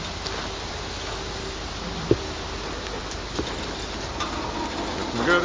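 Pickup truck's engine running slowly as it reverses a dump trailer, a steady low hum, with a sharp click about two seconds in.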